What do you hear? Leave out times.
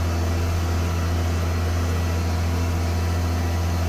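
New Holland 8770 tractor's diesel engine running at a steady speed, a constant low drone that holds the same pitch throughout.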